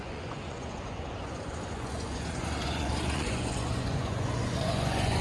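Motorcycle engine running while riding, a steady low rumble under a rushing hiss that grows louder after a couple of seconds.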